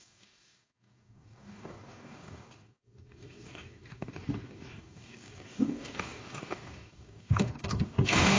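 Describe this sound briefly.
Cordless screw gun backing out cabinet screws.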